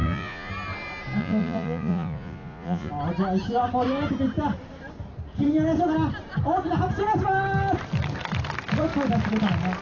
performer entertaining visitors, showing juggling tricks. recorded behind his speaker so his voice is muffled and remote in contrast to the crisp voices of the crowd.
30 March, 18:27